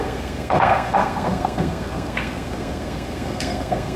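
Ceiling-fan light kit being handled and pushed back into place on the fan: two short clunks about a second in, a few fainter taps after, and a light click near the end.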